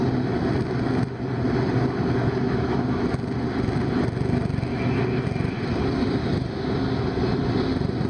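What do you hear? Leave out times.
Inside the passenger cabin of a Hokuriku Shinkansen E7/W7-series train running at speed: a steady, even rumble and hum of the train's running noise.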